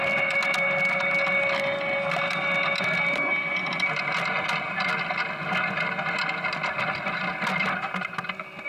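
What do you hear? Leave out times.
Potato harvester running, a steady mechanical drone and whine with frequent small clicks and knocks of potatoes tumbling on the rod conveyor.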